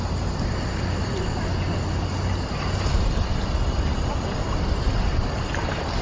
Sounds heard sitting on the shore of Kunkel Lake (Canadian Geese slapdown), Ouabache State Park, Bluffton, IN, 46714, USA